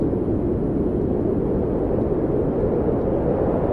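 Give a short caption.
A steady, low rushing noise with no tune, pitch or rhythm.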